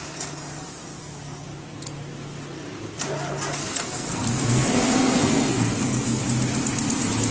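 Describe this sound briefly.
Kia Sportage 2.0-litre engine idling with the hood open, run to bleed air from the cooling system.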